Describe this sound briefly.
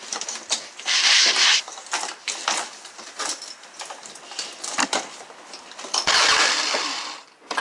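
Wiring harness and plastic loom being handled and pushed into place, scattered clicks and rustles.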